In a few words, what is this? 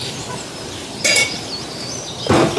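bird, toilet tank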